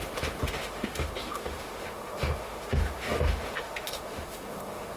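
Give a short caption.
Soft wet licking and lip-smacking as a man licks buttercream off a stand mixer's whisk attachment, with scattered small clicks and a few dull knocks.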